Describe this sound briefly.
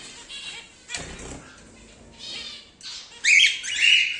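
Cockatiels calling.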